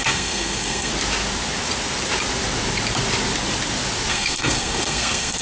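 A few faint, sharp, irregular clicks and taps of a fly-tying whip finisher being picked up and handled at the vise. Two come close together near the start, and the sharpest is about four and a half seconds in.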